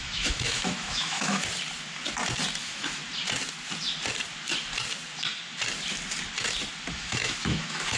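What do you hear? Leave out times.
Nettles being picked by hand: irregular crisp snaps of stems and rustling of leaves.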